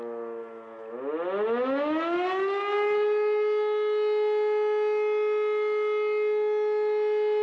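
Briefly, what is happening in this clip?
E57 electro-mechanical siren sounding the German 'Feueralarm' signal.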